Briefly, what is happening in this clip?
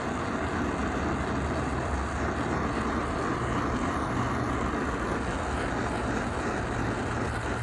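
Gas torch flame hissing steadily as it heats a brazed steel hydraulic-line fitting to dry out moisture before the brazing rod is applied, with a steady low hum underneath.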